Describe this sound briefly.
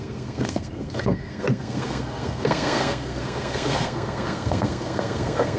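Clicks, knocks and rustles of a handheld phone camera as a person climbs out of a car.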